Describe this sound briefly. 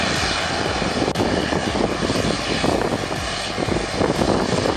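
ATR 72-600 turboprop's two Pratt & Whitney PW127M engines and propellers running as the airliner taxis and turns on the runway.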